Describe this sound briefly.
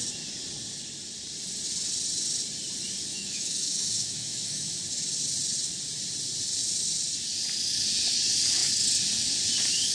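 Rain-forest insect chorus.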